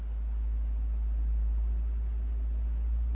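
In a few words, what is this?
rumble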